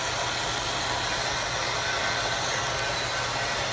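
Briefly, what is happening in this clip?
Model train running on its track as it approaches: a steady whirring hiss of motor and wheels over a low hum, growing slightly louder.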